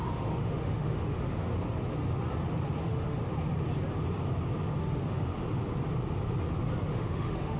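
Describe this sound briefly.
Distant rocket rumble from the Atlas V carrying the GOES-R satellite as it climbs away.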